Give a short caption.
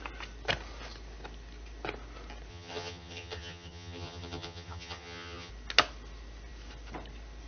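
Hard plastic clicks and knocks as a Holzfforma G388 chainsaw's top cover is set back over the air filter and pressed into place.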